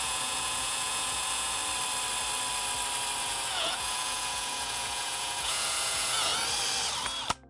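DeWalt cordless drill running steadily with a 17/64-inch bit, drilling a hole through a metal mounting bracket. Its whine dips in pitch twice, then it stops suddenly about 7 seconds in.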